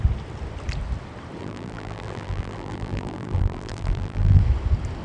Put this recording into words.
sound of creek mixing with waves of San Francisco Bay.. As much as I have got excited about discovery of crawfish in a creek at the campus, I have got equally sad about how much the place where Strawberry creek meets a SF Bay is polluted. Once marsh with willow patch and shellmound, now concrete tube with enourmes amount of plastic debris all over.. Efforts are made to clean and restore this area, lets hope and thank to anyone who helps with it